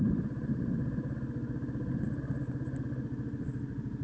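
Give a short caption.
A 125cc motorcycle's engine running steadily as the bike is ridden.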